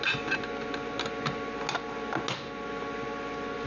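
Light metallic clicks of steel twist drill bits being handled in a drill index case as a bit is picked out of its slot: a handful of small ticks in the first two and a half seconds, the sharpest near the middle, over a faint steady hum.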